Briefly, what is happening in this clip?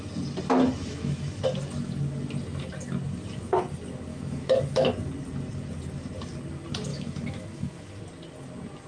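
Hot oil bubbling in a pot of frying food, with scattered sharp clinks of metal tongs and a slotted spoon knocking against the aluminium pot.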